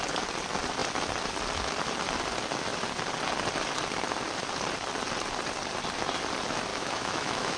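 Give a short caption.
Heavy tropical rain falling steadily on fields and a concrete path, a dense even hiss of rain.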